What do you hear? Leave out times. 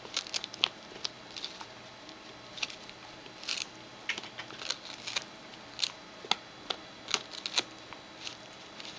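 Shetland Sheepdog gnawing a large rawhide bone: irregular sharp clicks and crunches of teeth working the hide, in quick runs with short pauses.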